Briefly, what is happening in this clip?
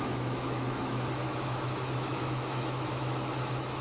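Jet aircraft engine noise.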